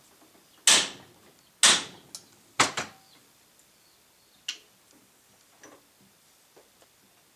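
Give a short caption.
Hammer blows on the steel yoke of a truck driveshaft U-joint, used in place of a press.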